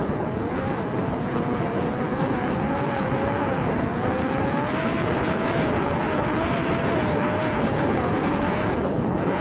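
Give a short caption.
Parrot Disco drone's electric motor and pusher propeller whining in flight, the pitch rising and falling continually with the throttle, over a steady rush of wind.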